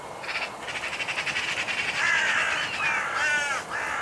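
Hooded crows giving harsh cawing warning calls, a string of them through the second half, raised at buzzards over the field. Before the calls there is a rapid rattling chatter.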